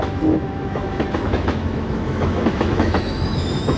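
Train running on rails: a low rumble with a rapid, irregular clatter of wheel clicks, and a high, steady wheel squeal coming in near the end.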